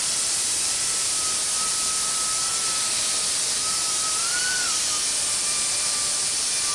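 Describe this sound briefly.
Air-driven micro turbine starting up.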